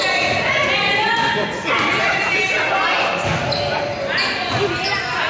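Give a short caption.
A basketball bouncing on a hardwood gym floor during youth play, with voices calling out through the game, all echoing in a large gym.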